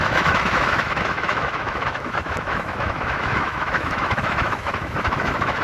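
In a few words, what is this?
paddle steamer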